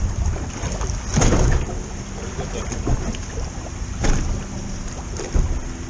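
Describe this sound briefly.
Wind on the microphone and water lapping against the hull of a small fishing boat at sea, a steady low rumble broken by a few louder bumps.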